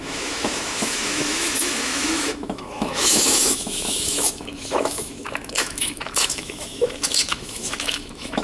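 Close-miked eating of a large mouthful of spicy instant fire noodles: a long noisy slurp drawing the noodles in, at its loudest just before three and a half seconds in, followed by wet chewing with many short lip smacks and clicks.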